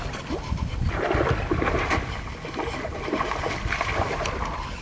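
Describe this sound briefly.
Wind rumbling on the microphone while a hooked largemouth bass is fought on a rod.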